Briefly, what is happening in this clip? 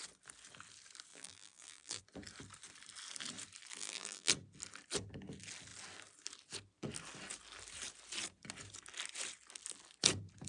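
Hands squeezing and kneading thick glossy slime mixed with glitter and crushed eyeshadow in a glass dish.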